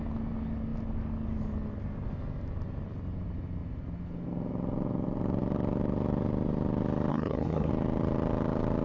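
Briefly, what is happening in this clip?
Suzuki GSX-R600 sportbike's inline-four engine under way, shifting up through the gears: the revs climb and step down at each shift.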